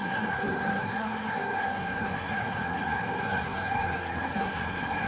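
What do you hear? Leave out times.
CNC gantry plate drilling machine with two spindles drilling into steel plate.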